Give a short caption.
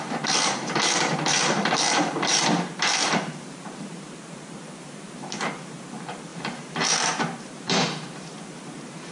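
Socket ratchet clicking in quick runs as the light bar's mounting bolts are turned, with short pauses between runs.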